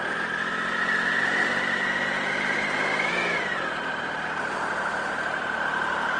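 Triumph Sprint ST 1050's three-cylinder engine running as the motorcycle is ridden at low speed, its steady whine rising gently, peaking about three seconds in, then dropping back and holding.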